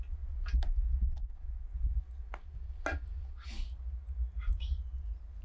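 Stuffed peppers simmering in broth in a cast-iron pot over a wood fire, stirred with a wooden spoon: scattered soft pops and clicks over a steady low rumble.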